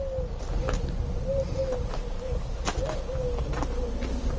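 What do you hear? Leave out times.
A pigeon cooing in a run of low, wavering notes, over a steady low rumble and a few faint clicks.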